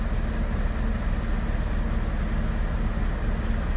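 Mobile crane's engine running steadily with a low, even drone.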